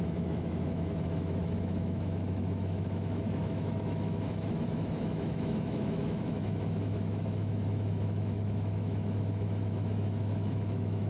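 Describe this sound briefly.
Cabin noise of a twin-turboprop airliner on approach with its landing gear down: a steady low propeller drone over rushing airflow.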